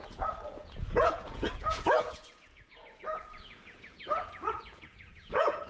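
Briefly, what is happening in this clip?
Dogs barking on and off.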